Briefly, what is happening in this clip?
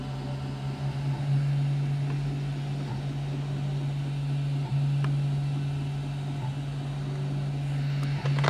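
Home-built CoreXY 3D printer running a print: a steady low hum from its fans, with the whir of the stepper motors driving the print head and extruder.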